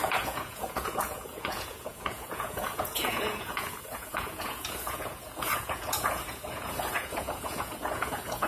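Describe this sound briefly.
Angel hair pasta boiling in a pot of water while wooden chopsticks stir it, giving irregular light clicks and taps against the pot over the bubbling.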